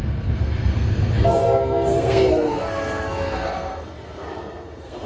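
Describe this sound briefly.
Amtrak Coast Starlight passenger train led by a P42DC diesel locomotive sounding its horn in two blasts.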